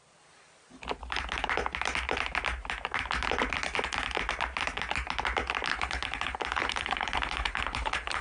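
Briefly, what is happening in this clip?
Fast typing on an FL-Esports OG retro mechanical keyboard.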